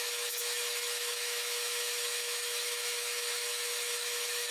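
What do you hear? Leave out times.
Metal lathe running in back gear at its slowest speed during a screwcutting pass on a fine thread: a loud, steady whine with one strong tone.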